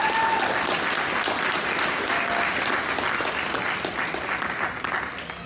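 Audience applauding in a hall, with a voice or two calling out over the clapping early on; the applause dies away in the last second or so.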